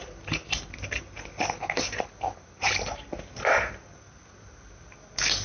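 Foil wrapper of a stock cube crinkling as it is unwrapped by hand: faint irregular crackles, with a few louder crinkles about three and a half seconds in and near the end.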